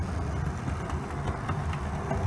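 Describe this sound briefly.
Model InterCity 125 (HST) train running over the layout's track and points. Its motor and wheels make a steady rumble that builds as the rear power car passes close, with sharp clicks of wheels over rail joints and points.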